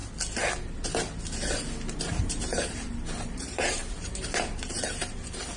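A steel spoon stirring and scraping crushed biscuit crumbs mixed with melted butter on a plate, with irregular clinks of the spoon against the plate.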